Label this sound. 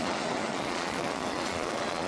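freight train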